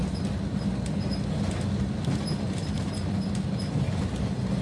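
Inside a moving city bus: the engine's steady low drone and road rumble, with small clicks and short high squeaks from the rattling body.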